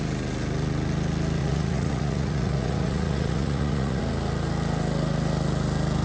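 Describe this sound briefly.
Engine of a DR Field & Brush walk-behind mower running steadily.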